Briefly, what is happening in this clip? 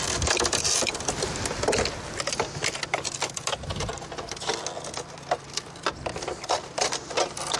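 Irregular small clicks, ticks and scrapes of a thin utility knife cutting through the silicone joint between a vinyl window sash and its cracked glass pane, with pieces of broken glass being handled.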